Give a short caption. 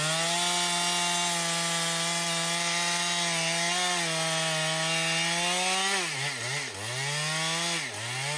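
Husqvarna 395XP chainsaw, a 94 cc two-stroke, cutting through a thick rain-tree log. It holds full throttle for two long cuts, broken by quick revs.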